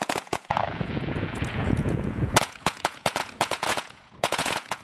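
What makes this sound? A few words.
pistol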